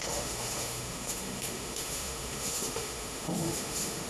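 Thick rendang spice paste frying in a nonstick wok with a steady gentle sizzle, stirred and scraped with a wooden spatula, with a few light clicks of the spatula against the pan.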